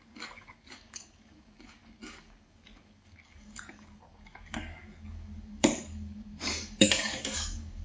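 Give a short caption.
Close-miked chewing and mouth sounds of someone eating rice and salad. Knife and fork clink and scrape on a plate, with a few sharper clicks standing out now and then.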